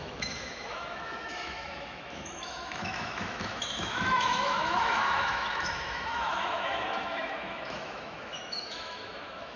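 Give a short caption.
Players' shouts and sneakers squeaking and scuffing on a hardwood sports-hall floor, echoing in the large hall, in several bursts.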